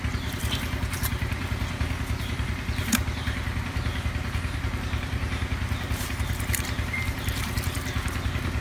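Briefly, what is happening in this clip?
A small engine running steadily with a low drone, and scattered light clicks.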